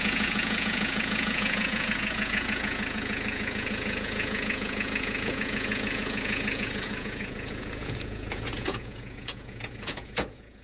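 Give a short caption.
Nissan LD20 2.0-litre naturally aspirated diesel engine running steadily at idle.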